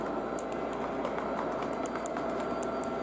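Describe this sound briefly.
O gauge three-rail model train's box cars and caboose rolling past on the track: a steady rolling rumble with scattered light clicks.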